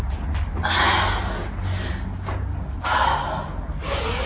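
A woman breathing hard from exertion during a jumping workout: three forceful exhales, one about a second in and two close together near the end, over a low steady hum.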